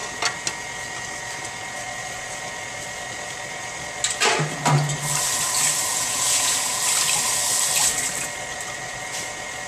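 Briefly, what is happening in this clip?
KitchenAid stand mixer running steadily, its beater working thick cake batter in a steel bowl.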